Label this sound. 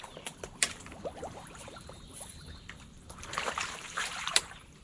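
bird, footsteps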